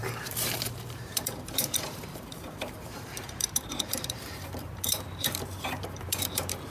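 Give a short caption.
Ratchet wrench clicking in short, irregular runs as a nut is worked on a ride-on mower's steering kingpin, with clinks of metal tools. A low steady hum sits underneath.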